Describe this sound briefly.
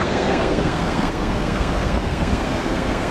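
Waterfall rushing over rocks, a loud steady noise of falling water.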